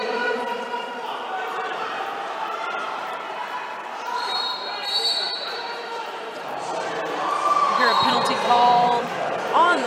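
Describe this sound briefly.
Quad roller skates on a hall floor during a jam: many short squeaks from wheels and stops sliding on the floor.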